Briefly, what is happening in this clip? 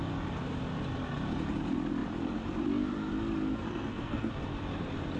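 KTM 300 XC-W's single-cylinder two-stroke engine under way on a rough trail, the throttle constantly opened and closed so the pitch keeps rising and falling.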